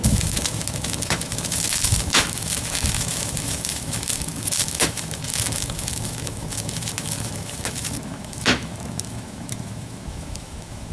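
Split-log wood fire crackling in a fire pit, with irregular sharp pops over a low hiss; the loudest pops come about two, four and a half and eight and a half seconds in.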